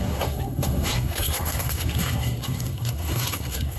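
Footsteps and handling noise as someone climbs into a pickup truck's cab: faint scattered clicks and rustles, with one louder knock about one and a half seconds in, over a low steady hum.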